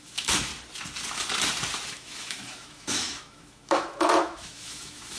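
Black plastic bag wrapping a large cardboard box rustling and tearing as it is pulled off by hand, in several short bursts, the loudest about three and a half seconds in.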